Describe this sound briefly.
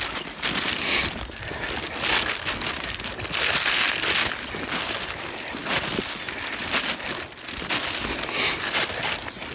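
A person's footsteps through dry meadow grass, with the grass and clothing rustling at each step.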